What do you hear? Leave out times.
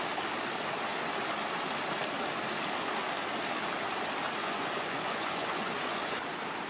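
Small forest stream running over stones and a low cascade: a steady rushing babble of water.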